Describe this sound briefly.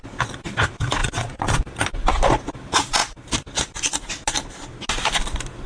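Close-miked handling of pet-treat packaging: scissors cutting the tops off stiff foil-lined snack pouches and the pouches crinkling, with small tongs clicking freeze-dried treat cubes into a plastic box. The sound is a dense run of sharp clicks, snips and crinkles.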